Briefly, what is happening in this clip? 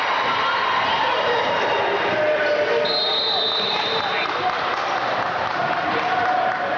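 Basketball dribbled and bouncing on a hardwood gym floor, under a steady hubbub of indistinct spectator voices echoing in the hall.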